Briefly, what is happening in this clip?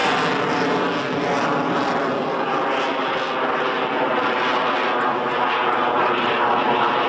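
A JAS-39 Gripen single-engine jet fighter flying overhead during a display, giving a steady, unbroken jet roar.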